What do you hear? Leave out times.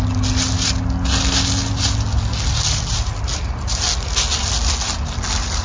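Irregular rustling and crinkling as soil is scooped up and packed around a girdled ambarella branch to form an air-layering root ball.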